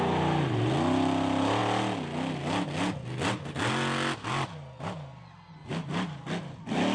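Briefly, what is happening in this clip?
Monster truck engine revving hard in repeated short throttle bursts.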